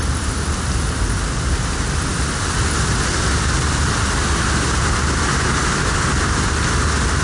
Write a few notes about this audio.
nice and sometimes strong summer evening breeze, (Sony PCM D50, DPA4060)